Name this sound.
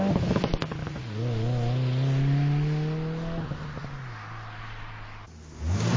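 car exhaust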